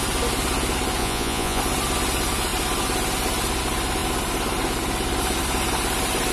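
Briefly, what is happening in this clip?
Engine running steadily at a constant speed, unchanging throughout.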